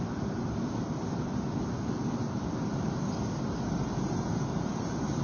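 Steady hiss of steam escaping from a 7¼-inch gauge miniature steam locomotive.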